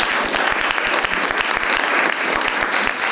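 Audience applauding: many hands clapping, starting a moment in and going on steadily.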